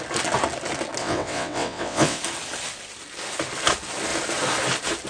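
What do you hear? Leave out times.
Wooden strips and bagged parts of a model ship kit being packed back into a cardboard box: irregular knocks of wood on cardboard and the crinkle of plastic bags.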